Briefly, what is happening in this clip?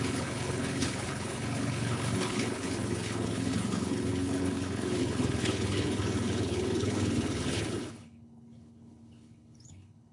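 Small petrol lawn mower engine running steadily.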